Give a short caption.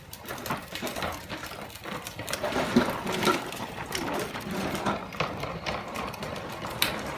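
Hard plastic wheels of a child's ride-on trike rattling and clattering as it rolls over paving tiles.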